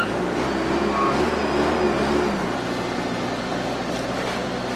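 Steady outdoor traffic noise, with a short high beep at the very start and faint voices in the first couple of seconds.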